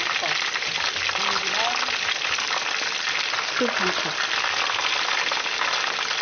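Sliced garlic frying in oil in a pan: a steady, dense crackle of sizzling.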